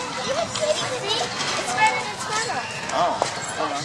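Background voices of children and other people chattering and calling out over one another, no single speaker clear.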